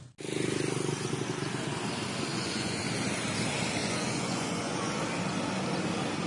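Steady road traffic noise, an even rush with no single distinct event, cutting in after a brief silent gap less than half a second in.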